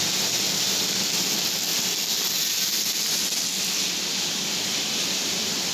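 Chicken pieces sizzling on a steel plate on the stove: a steady frying hiss that swells a little about halfway through, over a faint low steady hum.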